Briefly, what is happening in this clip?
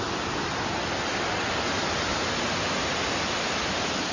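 A waterfall's rushing water, a steady hiss.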